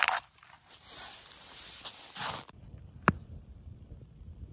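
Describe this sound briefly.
Irregular rustling, crinkling and scraping as an ice-fishing tip-up is handled and set over a hole in the ice, with jacket fabric rustling.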